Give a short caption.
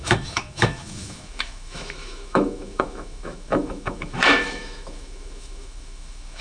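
Scattered metallic clicks and knocks as motorcycle drum-brake shoes are fitted onto the brake backing plate and the parts are handled on a metal workbench; three louder knocks stand out.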